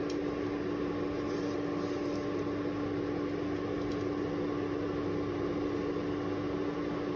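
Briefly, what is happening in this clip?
Steady electric fan hum with a constant low tone. A few faint clicks and scrapes come from a spoon serving fried bitter gourd onto a plate.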